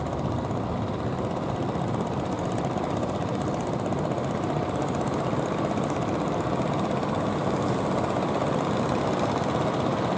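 Fishing boats' engines running steadily, a dense rumble that grows a little louder near the end.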